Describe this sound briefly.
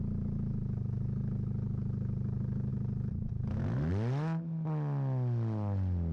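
R50 Mini Cooper's 1.6-litre four-cylinder idling through a straight pipe that replaces the muffler, heard right at the exhaust tip.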